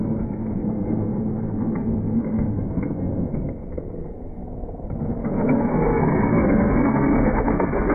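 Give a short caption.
Axial Capra RC rock crawler's small electric motor and geartrain whining as it crawls over rubble.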